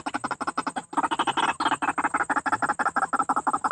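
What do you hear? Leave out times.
White-breasted waterhen (ruak-ruak) calling.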